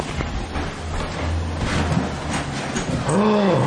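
A low steady hum with a few faint clicks, then near the end one drawn-out vocal sound that rises and falls in pitch, lasting well under a second.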